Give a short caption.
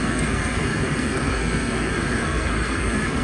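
Steady low rumble and hiss inside a car's cabin, with the engine running.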